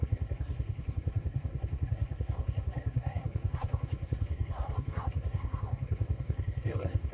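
A small engine idling, a loud steady low throb of about ten beats a second, with faint voices around five and seven seconds in.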